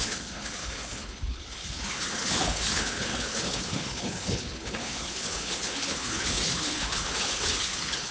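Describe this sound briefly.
TYCO HO-scale slot car running laps on a plastic track: a steady whirring, rattling buzz from the small motor and the car on the track, with a few sharp clicks.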